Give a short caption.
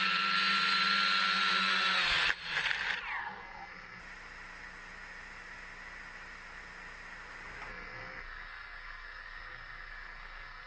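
An F550 hexacopter's six brushless motors and propellers whining steadily, recorded on board.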